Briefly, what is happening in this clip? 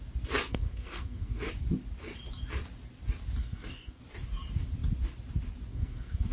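A person chewing thin, crispy Cheez-It Snap'd crackers close to the microphone.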